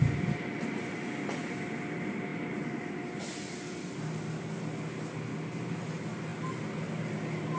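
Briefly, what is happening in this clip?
Automatic car wash running: a steady mechanical drone with water spraying and hanging cloth strips swishing over a car.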